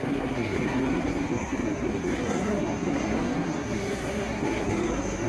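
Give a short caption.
Moscow metro train pulling out of the station along the platform, a steady rumble of wheels on rails as it gathers speed.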